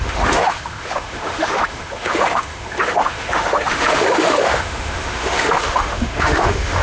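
Shallow water lapping and splashing at the shoreline in irregular washes, over a low rumble.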